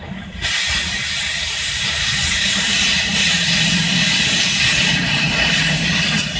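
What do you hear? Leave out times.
Oxy-fuel cutting torch hissing steadily as it cuts through metal on the engine.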